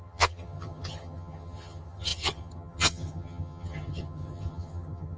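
Two shots from a compact carbine-style gun, about two and a half seconds apart, with a few fainter clicks between them.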